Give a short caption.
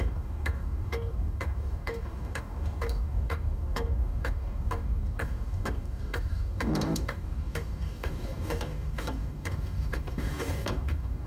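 Antique Ansonia Triumph 8-day mantel clock ticking, a steady, even tick-tock from its pendulum escapement.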